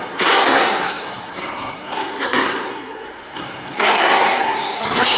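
Squash rally: a string of sharp hits as the ball is struck by rackets and smacks off the court walls, ringing in the court, with brief high squeaks of court shoes on the wooden floor.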